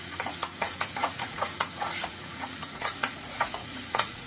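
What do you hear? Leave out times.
Cubed potatoes and green beans sizzling in hot oil in a nonstick kadai while a perforated metal spoon stirs them, with frequent sharp taps and scrapes of the spoon against the pan.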